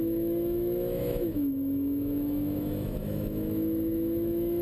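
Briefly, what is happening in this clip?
Porsche 911 Carrera S flat-six engine heard from inside the cabin, pulling hard on a track lap. Its note climbs under acceleration and drops sharply at gear changes several times, with stretches where it eases off the throttle for corners.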